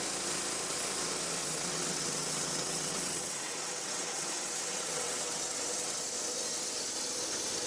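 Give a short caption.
Wood-Mizer LT10 portable band sawmill running under load, its engine driving the band blade through a large sweet gum log in one steady cut.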